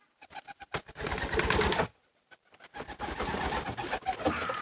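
Pigeons sounding in two spells, the first about a second in and lasting about a second, the second longer and running nearly to the end.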